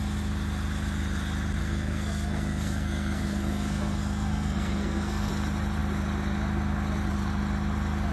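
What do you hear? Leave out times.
A large engine running steadily, a constant even hum.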